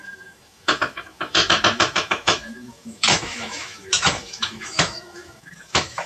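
Light kitchen clatter of utensils and cookware: a quick even run of about eight sharp taps about one and a half seconds in, then scattered single knocks.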